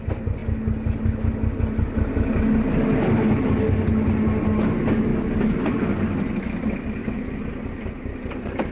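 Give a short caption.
Pair of diesel locomotives, led by a D12E, working up a grade, their engines throbbing in a rapid, even beat that grows louder as they approach.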